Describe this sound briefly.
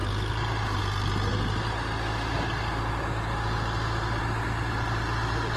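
Case 580D backhoe loader's diesel engine running steadily as the machine drives across soft ground.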